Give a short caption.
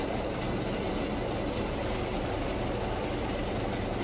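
Helicopter hovering low overhead: a loud, steady rotor and engine noise with no let-up.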